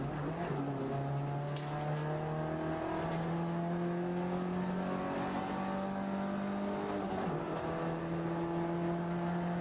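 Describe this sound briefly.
Vauxhall Nova GTE race car's engine heard from inside the cabin, pulling hard on track. The note holds level for long stretches, dropping lower several times and climbing back as the driver works through the lap.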